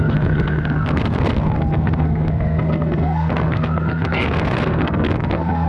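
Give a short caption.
Fire engine siren wailing in slow rises and falls while responding to a fire call, over the steady drone of the truck's engine and wind buffeting the microphone.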